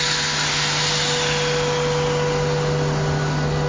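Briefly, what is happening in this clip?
SS8 electric locomotive humming steadily.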